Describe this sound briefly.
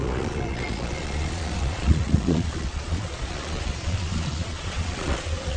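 Wind buffeting the microphone in gusts over the steady splashing of a fountain's water jets falling into a pool.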